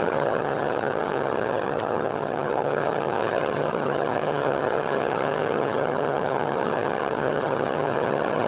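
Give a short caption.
Speedboat running fast: steady engine noise mixed with water rushing and splashing along the hull, with wind on the microphone.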